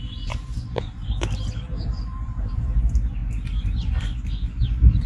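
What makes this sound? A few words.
bird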